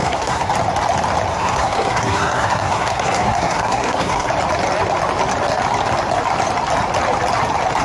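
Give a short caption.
Many horses walking in a procession on a tarmac road, their hooves making a dense, continuous clip-clop clatter that never stops.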